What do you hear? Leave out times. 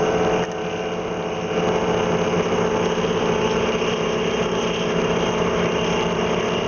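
2008 FPT Ronin CNC milling machine thread-milling the throttle end of a steel locomotive dry pipe: the spindle and cutter run steadily, with coolant spraying on the work, making a hiss under several steady tones.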